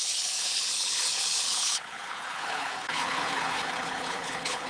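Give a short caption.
Inside a Scania CN113CLL city bus.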